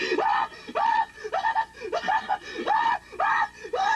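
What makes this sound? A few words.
man's voice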